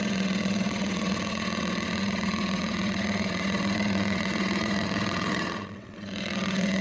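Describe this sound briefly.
Wood lathe running with a steady hum while a turning gouge cuts into the inside of a spinning hawthorn bowl blank, a rough scraping hiss of wood being shaved off during roughing out. The cut lets up briefly a few times.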